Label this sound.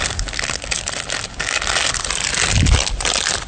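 plastic bag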